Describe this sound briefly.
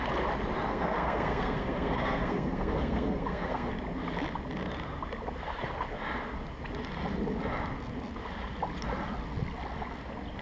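Shallow stream water running and splashing around the wading angler.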